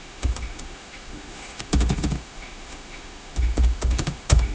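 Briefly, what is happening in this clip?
Computer keyboard being typed on: irregular key clicks, some single and some in quick little runs, as a line of code is entered.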